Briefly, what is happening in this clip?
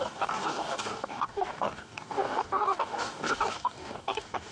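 Several hens clucking and pecking at a sneaker and its lace.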